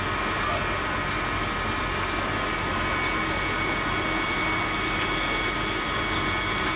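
DB Class 425 electric multiple unit standing at the platform, its on-board equipment humming steadily with several high, steady whining tones. A short, sharp noise sounds near the end.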